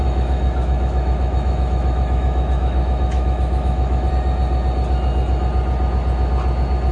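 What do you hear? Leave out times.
NJ Transit PL42AC diesel locomotive and its coaches passing at close range: a deep, steady engine drone with the rumble of wheels running on the rails.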